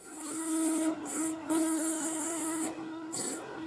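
Shapeoko CNC router cutting a wooden sheet: the spindle gives a steady whine while the bit's cutting noise hisses in and out in spells. The sound fades in at the start.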